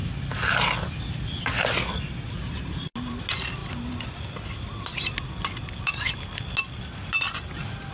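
A metal ladle scraping around a metal wok of thick sugar syrup, about one stroke a second. After a sudden cut, a metal spoon clinks sharply against the wok about nine times.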